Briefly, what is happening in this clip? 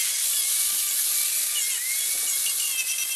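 Angle grinder with a flap disc sanding and shaping wood.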